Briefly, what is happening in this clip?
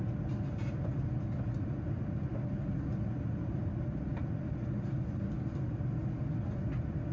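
Steady cabin noise of a Boeing 787-9 in flight, heard from a window seat beside the wing: a low rumble of its GEnx engine and the airflow, early in the descent. A few faint clicks come and go.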